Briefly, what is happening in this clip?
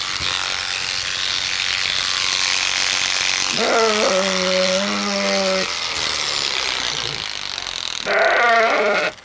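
Sheep bleating.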